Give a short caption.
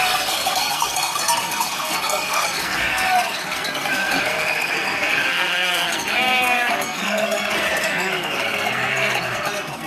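A large flock of sheep on the move, their neck bells clanking continuously, with many sheep bleating.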